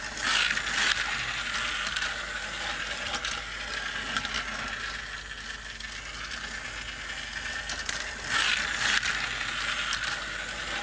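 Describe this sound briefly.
A motorised toy car race track running: its small motor and plastic gears ratchet and rattle steadily as two toy cars are carried round the track.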